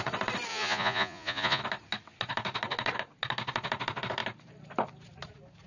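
Quick, light, repeated taps of a small hammer on a wood-carving chisel as it cuts detail into a wooden door panel. The taps stop about four and a half seconds in, with two single taps shortly after.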